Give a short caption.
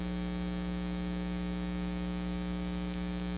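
Steady electrical mains hum with a buzzy edge, unchanging in pitch and level.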